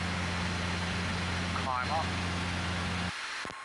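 Light aircraft piston engine at climb power, heard as a steady low drone that starts abruptly and cuts off about three seconds in. A single sharp click follows near the end.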